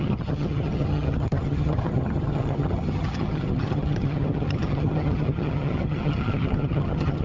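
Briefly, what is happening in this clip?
Steady wind noise on a camera microphone carried along at road-bike racing speed.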